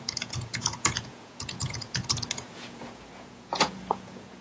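Typing on a computer keyboard: a quick, faint run of key clicks for about three seconds, then a single louder click a little under four seconds in.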